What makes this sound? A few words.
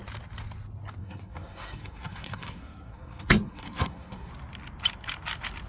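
RC car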